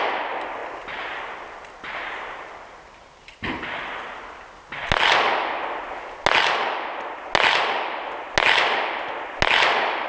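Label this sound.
gunshot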